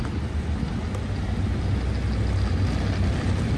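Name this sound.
vehicle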